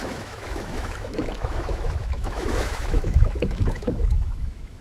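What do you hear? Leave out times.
Water splashing and sloshing around a kayak in irregular bursts, with a low wind rumble on the microphone.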